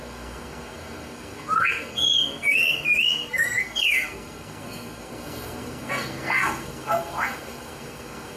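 African grey parrot whistling a quick run of about six loud notes that glide up and down, mimicking wild-bird calls, followed a couple of seconds later by a few softer, lower calls.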